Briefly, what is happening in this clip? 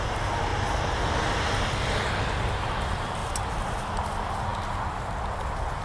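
Steady outdoor noise of wind on the microphone and road traffic passing close by.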